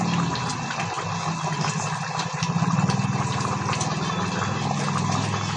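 Chicken curry in coconut milk bubbling in the pot at a simmer, with many small pops, over a low steady hum.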